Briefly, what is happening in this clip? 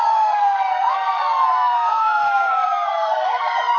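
Many fire-engine sirens wailing together. Their tones slide up and down out of step with one another in a continuous overlapping chorus.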